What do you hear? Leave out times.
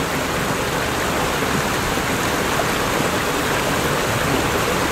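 Shallow rocky stream rushing over stones.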